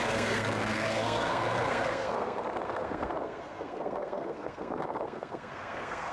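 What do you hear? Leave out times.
Heavy trucks with open exhaust pipes driving past one after another.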